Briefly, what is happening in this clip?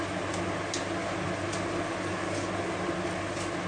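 Steady low mechanical hum in the kitchen, with a few faint clicks and taps from a knife cutting tomatoes in the hand and the pieces dropping into a steel grinder jar.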